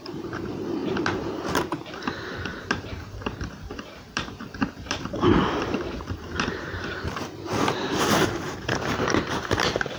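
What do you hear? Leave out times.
Small screwdriver clicking and scraping at a screw that will not loosen, one of the screws fixing a model car to its cardboard packaging, with cardboard rustling and creaking as the tray is handled. Sharp clicks come at uneven intervals throughout.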